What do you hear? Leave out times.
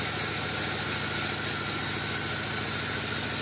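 Log bandsaw mill running steadily as a log on the carriage is fed through the vertical band blade, which saws a slab off along its length.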